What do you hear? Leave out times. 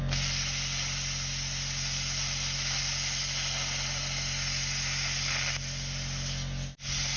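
Hand-held air plasma cutter burning through the bolts of a worn bulldozer-blade cutting edge, bolts whose rounded square necks let them spin.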